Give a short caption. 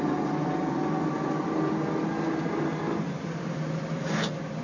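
1928 Graham Brothers delivery truck's engine running steadily as the truck drives along.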